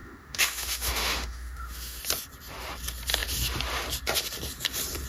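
A sharp click right at the start, then a fountain pen with a steel Schmidt nib writing on thin Tomoe River paper: a run of short, soft pen strokes with brief pauses between them, beginning about half a second in.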